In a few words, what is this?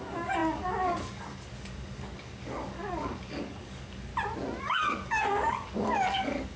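puppy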